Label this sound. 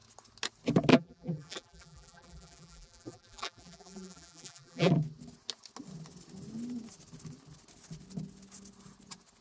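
handling clinks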